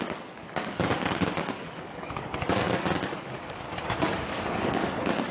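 Fireworks display: dense, rapid crackling and popping of bursting shells, with louder flurries of bangs about a half, two and a half and four seconds in.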